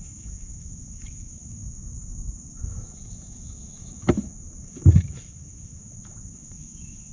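Steady high-pitched insect chorus buzzing without a break. Two sharp knocks a little under a second apart, just past the middle, stand out as the loudest sounds.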